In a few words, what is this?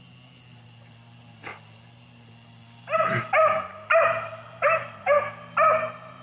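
beagle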